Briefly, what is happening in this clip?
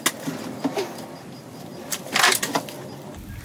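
Irregular clicks, knocks and light rattles of hand tools and parts being worked in a Mazda RX-8's engine bay as the upper intake manifold is loosened.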